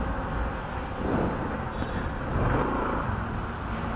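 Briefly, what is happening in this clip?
Honda ADV150 scooter's single-cylinder engine running at low speed as the bike creeps forward. The engine sounds under a steady low rumble of wind and street noise.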